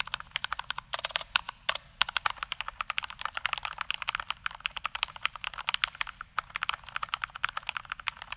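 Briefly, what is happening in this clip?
Fast, continuous typing on a DA mechanical TKL keyboard with Gateron Red linear switches lubed with Krytox 205g0 and band-aid-modded stabilizers: a dense, unbroken stream of keystroke clacks.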